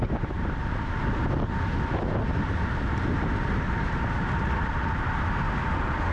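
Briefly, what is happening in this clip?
Steady rushing noise with a constant high whine, typical of wind and rolling noise picked up while riding a track bicycle.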